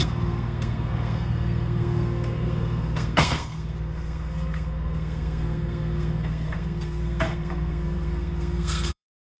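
A boat's engine running with a steady low hum, with scattered clicks and knocks from climbing a metal ladder and up through a floor hatch, the loudest knock about three seconds in. The sound cuts off abruptly about eight and a half seconds in.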